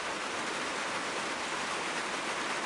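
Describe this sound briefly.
Irregular scraping and knocking as a heavy cardboard mattress box is shifted and a sponge is rubbed over a van's bare metal floor.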